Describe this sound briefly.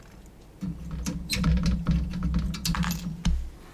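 Plastic model-kit parts being cut from the sprue and handled.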